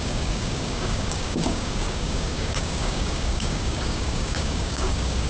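A handful of light, scattered clicks as a plastic loom hook and rubber loom bands knock against the metal tines of two forks while the bands are lifted over them, over a faint steady hiss.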